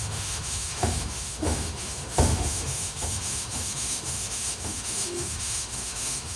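Long sanding block with 320-grit paper stroking back and forth over a primed car door, a steady scratchy rasp in a quick even rhythm of about three strokes a second, with a few thumps among the strokes, the loudest about two seconds in. It is block sanding through a guide coat to show the panel's low and high spots before paint.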